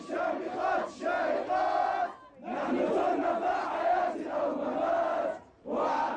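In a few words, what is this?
crowd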